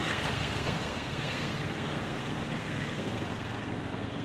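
Road traffic passing close by: a steady noise of vehicle engines with no clear breaks.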